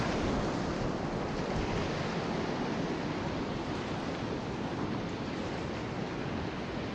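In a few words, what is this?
river rapid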